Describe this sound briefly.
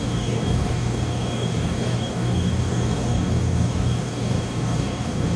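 Boeing B-29 Superfortress's four Wright R-3350 radial piston engines and propellers droning steadily inside the forward cabin on final approach, with a thin high whine over the low drone.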